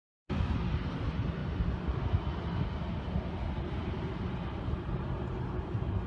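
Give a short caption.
Airliner jet engines running at power as the jet moves down the runway, a steady rumble.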